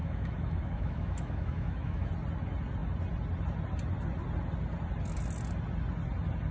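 Caterpillar 3406B inline-six diesel engine running steadily at an even speed, with no revving.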